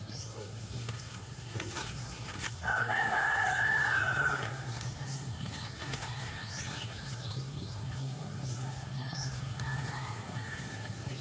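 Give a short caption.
Rooster crowing.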